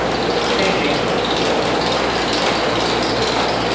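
Hand-cranked LEM vertical sausage stuffer working, its crank gears turning steadily as the piston pushes sausage meat out through the stuffing tube into casing.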